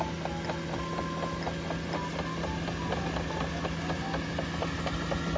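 Cat AP655F tracked asphalt paver driving slowly, its diesel engine running with a steady hum under a quick, irregular mechanical clicking and clanking.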